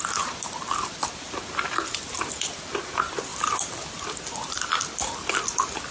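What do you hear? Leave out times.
A person biting and chewing chunks of chalk, with many irregular crisp crunches.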